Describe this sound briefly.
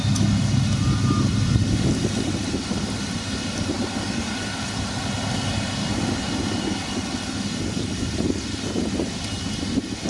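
Claas Arion tractor pulling a Claas large square baler, its diesel engine running steadily under load with the baler's working clatter.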